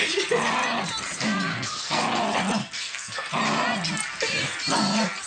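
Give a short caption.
Shetland Sheepdog growling in a rapid run of short bursts, the playful growl of a dog tugging on a sock in a tug-of-war game.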